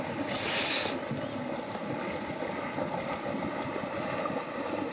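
A 4x4 wading through a river, its engine running with the water churning around it, and a brief hiss about half a second in. The engine is sounding bad, the exhaust going "plop plop" under water.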